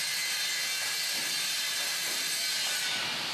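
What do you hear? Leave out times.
Elcon vertical panel saw with its circular blade running and cutting through a wooden board, a loud, steady whine.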